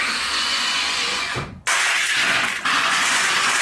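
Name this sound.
marbles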